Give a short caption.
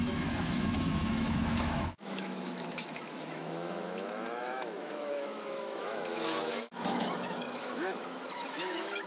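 Motorcycle engines revving, their pitch rising and falling in long swells, broken into several pieces by abrupt edits.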